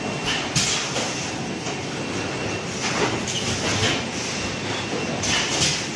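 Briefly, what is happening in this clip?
Automatic PET bottle baler running: a steady mechanical clatter with frequent irregular sharp clacks and short hissing bursts.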